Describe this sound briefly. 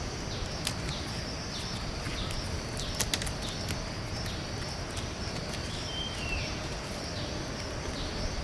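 Forest ambience.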